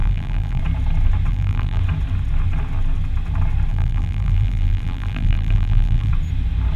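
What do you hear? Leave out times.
Airflow buffeting the microphone of a camera mounted on a hang glider in flight: a steady low rumble with scattered faint ticks.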